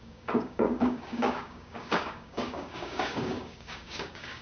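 Cardboard box and foam packaging being handled as a laptop in foam end blocks is lifted out: a run of bumps, scrapes and rustles starting about half a second in.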